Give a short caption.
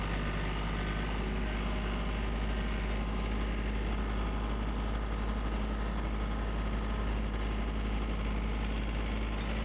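TYM T413 sub-compact tractor's diesel engine running steadily close by.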